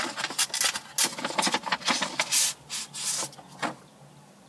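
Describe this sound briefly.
A paper envelope being torn open and handled.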